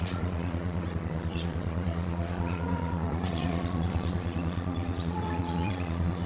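Wind buffeting the microphone in a steady, fluttering low rumble, with small birds chirping over it; near the middle one bird gives a quick run of about six short chirps.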